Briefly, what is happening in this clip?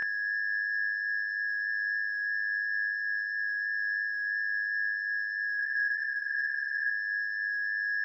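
A steady high-pitched ringing tone.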